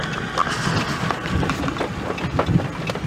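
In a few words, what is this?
wind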